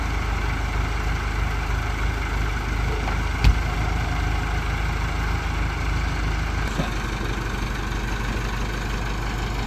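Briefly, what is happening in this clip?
A vehicle engine idling steadily.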